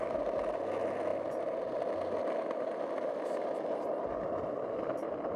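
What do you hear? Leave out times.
Skateboard wheels rolling over rough asphalt: a loud, steady rolling roar with no break, with a few faint ticks over it.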